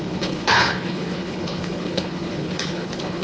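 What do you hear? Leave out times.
Metal fork clinking and scraping against a ceramic bowl while an egg is beaten into creamed butter and sugar.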